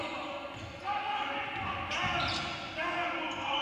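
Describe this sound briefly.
A basketball bouncing on a hardwood court, with players' and coaches' voices calling out across a large, echoing gym.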